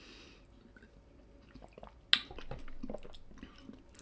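A person drinking from a bottle: quiet swallowing and wet mouth and lip-smacking sounds, with a sharp click a little over two seconds in.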